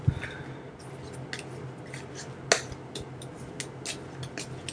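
A deck of cards being shuffled by hand: a string of short, irregular snaps and ticks.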